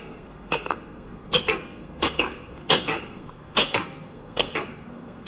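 Green parakeet making a series of short, sharp calls, about one every second, some in quick pairs.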